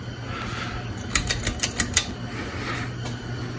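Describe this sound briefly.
Many ceiling fans running together: a steady low hum with the whoosh of spinning blades.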